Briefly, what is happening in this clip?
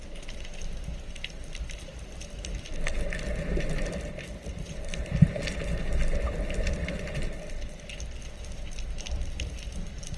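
Muffled underwater noise heard through a waterproof camera housing.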